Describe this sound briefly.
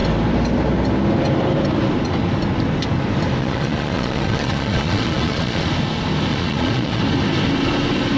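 A car driving: steady engine and road noise, with the engine note drifting gently up and down.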